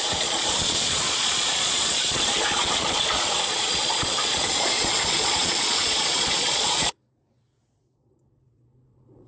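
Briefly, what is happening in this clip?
Bathroom tap running hard, water splashing into the sink while foam is rinsed off a face.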